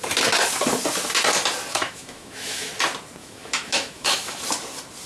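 Paper flour bag rustling as flour is shaken out onto the countertop, followed by several separate short knocks and taps as the bag is set down and the dough bowl is handled.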